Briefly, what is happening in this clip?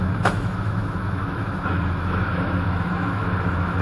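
Steady low rumble of excavator engines and street traffic, muffled through window glass.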